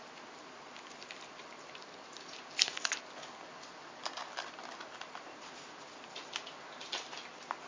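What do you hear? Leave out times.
Scattered small clicks and crinkles of a DIY candy kit being handled: a plastic spoon and a black plastic tray knocked lightly, and a small topping packet crinkling as it is squeezed. Between the clicks it is near silence.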